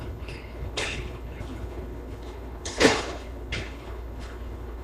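A few separate knocks and clinks of metal parts or hand tools being handled off camera during work on an opened rear differential, the loudest about three seconds in.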